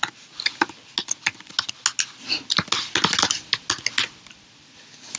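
Computer keyboard typing a username and password: a run of quick, irregular key clicks for about four and a half seconds, then a couple of faint clicks near the end.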